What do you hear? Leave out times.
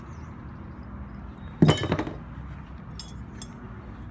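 Metal hand tools clinking on a motorcycle engine.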